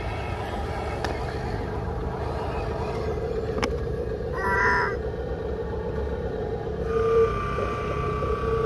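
Radio-controlled toy truck's electric motor and gearbox whining steadily, joined by a second, higher whine about seven seconds in. About five seconds in there is one short, harsh pitched call.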